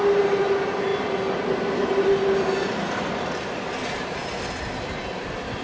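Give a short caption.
Freight train of coal hopper cars rolling past at close range: a steady rumble and rattle of steel wheels on the rails.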